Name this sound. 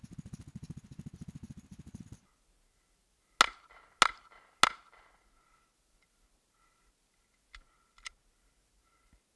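pistol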